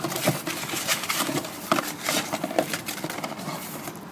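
Cardboard box and packing paper rustling and crinkling as a hand digs through it, an irregular run of crackles and scrapes that dies away near the end.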